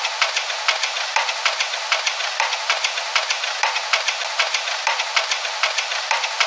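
Vinyl-record surface crackle used as a lo-fi intro effect: a steady high hiss with many small clicks and a louder pop about every second and a quarter.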